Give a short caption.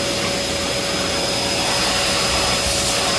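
Bissell PowerForce Compact's 6.2-amp vacuum motor running steadily with a high whine, its bare belt spindle spinning while a stone is held against it to grind off rust.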